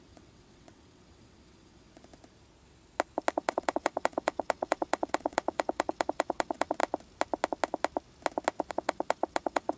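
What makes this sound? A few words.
button clicks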